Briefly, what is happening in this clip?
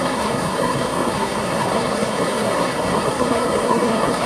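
Handheld gas torch burning with a steady hiss. Its flame is heating a rusted, seized body mount bolt and cage nut to free it.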